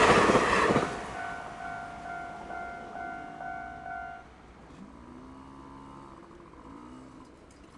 景美村, Sioulin Township - Train traveling through
In the railway level crossing, Train traveling through, The weather is very hot
Zoom H6 MS+Rode NT4